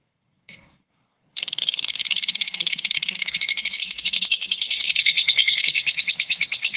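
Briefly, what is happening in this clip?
Blue masked lovebird singing.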